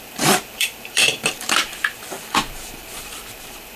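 A box cutter slitting packing tape on a cardboard case, then the case's cardboard flaps being pulled open: a quick run of short, scratchy rasps and snaps in the first two and a half seconds.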